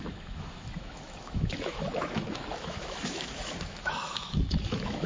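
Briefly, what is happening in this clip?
Water splashing and sloshing around a canoe being paddled.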